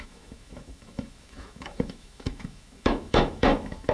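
Small hammer striking the handle of a screwdriver whose blade is set against a paper engine block inside a cardboard model-rocket tube, pounding the block out. Light faint taps at first, then about three seconds in a run of four sharp blows about a third of a second apart.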